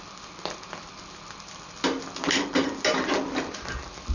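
Chicken foot singeing in a gas burner's flame, its skin sizzling and crackling so that it puffs up and loosens for peeling. A few scattered crackles at first, then denser, louder crackling from about halfway in.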